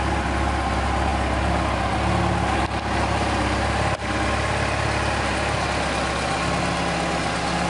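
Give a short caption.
Yamaha FJR1300's inline-four engine idling steadily.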